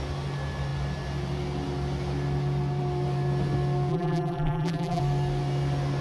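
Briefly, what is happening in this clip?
Robot vacuum cleaner running across a hard floor: a steady motor hum with a few held tones on top, some coming and going.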